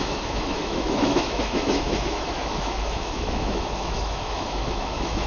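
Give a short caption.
Indian Railways ICF passenger coach running on the track, its wheels clacking over the rail joints above a steady rumble, heard from the coach's open doorway.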